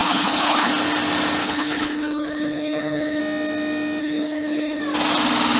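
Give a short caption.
Electric hydraulic power steering pump from a Toyota MR2 running with a steady whine.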